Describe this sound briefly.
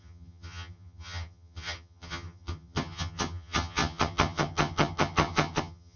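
Kitchen work with utensils and cookware: scattered knocks and clatter.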